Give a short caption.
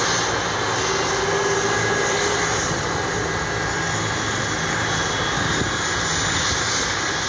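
Air ambulance helicopter idling on the ground just after landing, turbine engine and main rotor still running.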